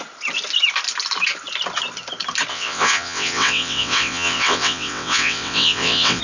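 A brood of week-and-a-half-old Khaki Campbell ducklings peeping in many short, high chirps, with scattered sharp clicks and taps as they peck at the plastic feeder and waterer.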